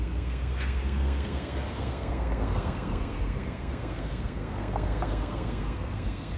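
Road traffic: car engine and tyre noise swelling and fading as vehicles pass, over a low rumble of wind on the microphone.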